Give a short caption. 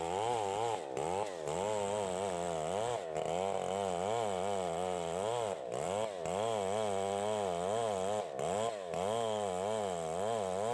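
Stihl two-stroke chainsaw running at high revs while ripping lengthwise through a coconut palm trunk, its engine pitch wavering quickly up and down under the load of the cut.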